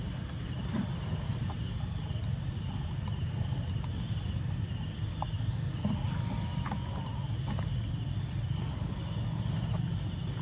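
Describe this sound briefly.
Steady, high-pitched chorus of insects droning without a break, with a few faint short chirps over it.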